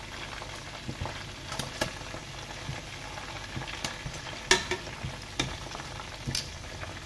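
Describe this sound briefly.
Quails deep-frying in hot oil in a pan: a steady sizzle with scattered sharp pops, while metal tongs turn the birds in the oil.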